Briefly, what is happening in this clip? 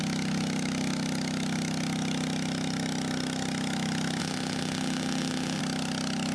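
Stock-class Cub Cadet garden tractor engine running steadily under load as it drags a weight-transfer pulling sled.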